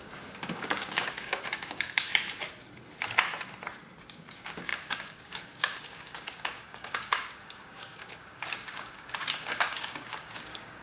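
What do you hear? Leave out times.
A 10mm wrench working the car battery's terminal clamps loose, giving irregular metallic clicks and taps.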